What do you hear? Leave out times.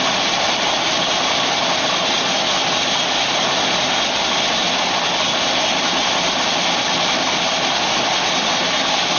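Rotary bottle filling and capping machine running steadily: a continuous, even whir and hiss with no distinct beat.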